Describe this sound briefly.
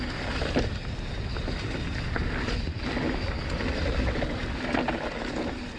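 Canyon Torque full-suspension mountain bike rolling downhill on a dirt forest trail: tyre rumble and wind buffeting the microphone, building as speed rises, with a few knocks and rattles as the bike hits bumps.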